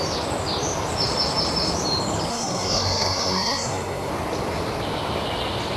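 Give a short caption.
Recorded birdsong laid over a steady hiss.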